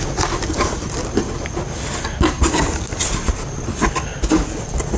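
Cardboard shipping box being opened by hand, its flaps pulled back and handled: a string of irregular scrapes, taps and rustles of cardboard.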